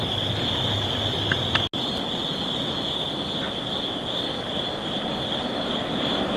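Night insects chirring in a steady, unbroken high trill. The sound drops out for an instant about one and a half seconds in.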